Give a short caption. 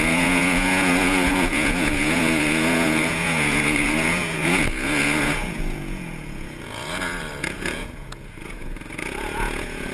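Motocross bike engine heard from on board, revving up and falling back again and again as the rider works the throttle around the track.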